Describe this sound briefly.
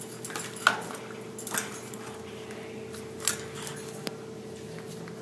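Scattered light clicks and scrapes as a parrot wearing a plastic cone collar moves about its wire cage, the collar, beak and feet knocking against the bars and perch; the bird is having trouble getting around in the collar after surgery.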